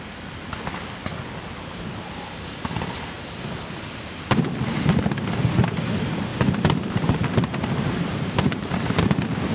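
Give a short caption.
Fireworks display: a few separate booms.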